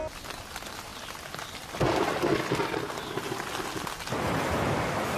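Rain falling, broken about one and a half seconds in by a sharp thunderclap that rumbles on for about a second. Near the end the rain gives way to a steady, louder wash of surf.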